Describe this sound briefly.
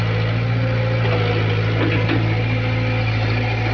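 Caterpillar E70B mini excavator's diesel engine running steadily as the machine digs.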